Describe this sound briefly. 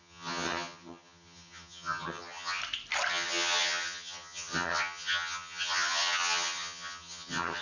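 Large foam sponges squeezed, plunged and rubbed by hand in a sink basin of soapy water: irregular bursts of splashing and sloshing.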